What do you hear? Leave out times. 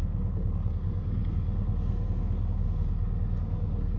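Evinrude 115 outboard motor idling steadily, a constant low engine hum with a few faint clicks over it.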